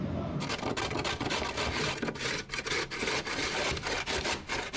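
Beetroot being grated on a stainless steel box grater: quick, irregular rasping strokes against the metal blades, starting just under half a second in and cutting off suddenly near the end.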